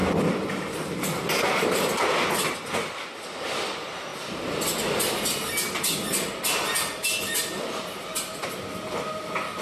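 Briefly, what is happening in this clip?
Pallet jack wheels rolling and rattling over a steel dock leveler plate and trailer floor under stacks of plastic crates.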